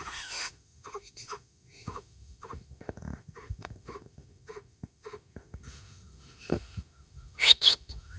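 Javan coucal calling, a run of short repeated notes, followed near the end by a few loud sharp sounds.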